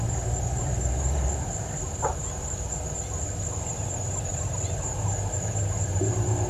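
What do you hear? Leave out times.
Outdoor evening ambience.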